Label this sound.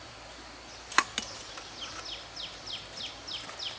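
mechanism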